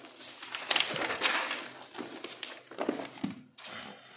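Notebook paper rustling and crinkling as a page is turned, with handling noise and a few soft knocks.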